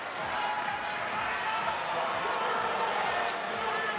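Crowd of spectators at a climbing competition making a steady hubbub of many voices.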